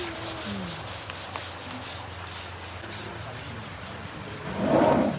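Repeated rubbing strokes of a kept elephant's hide being scrubbed during its bath, with a louder rush of noise about four and a half seconds in.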